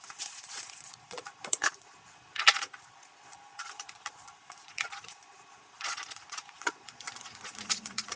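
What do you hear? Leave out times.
Metal screws and a metal monitor stand being handled and fitted onto the plastic back of a monitor.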